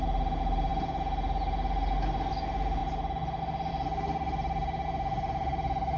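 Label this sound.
station bell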